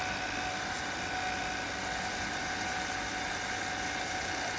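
Vintage Toshiba GV-201C open-reel video tape recorder running in playback: a steady hiss and hum with a couple of faint, constant high whines.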